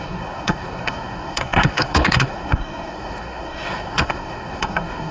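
Computer keyboard keystrokes. There is a single press, then a quick run of about eight presses around a second in, then a few scattered single presses.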